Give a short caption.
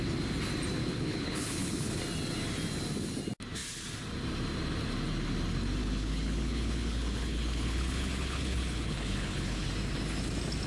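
Outdoor city street noise.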